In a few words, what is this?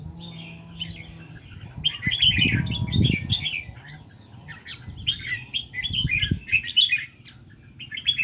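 songbird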